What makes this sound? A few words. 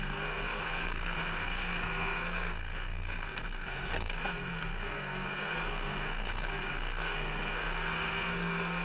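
race car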